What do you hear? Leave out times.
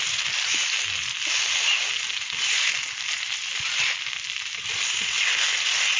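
Gram-flour-coated taro-leaf slices sizzling steadily as they shallow-fry in oil in a small iron pan, with a few clicks and scrapes from a metal spatula turning them.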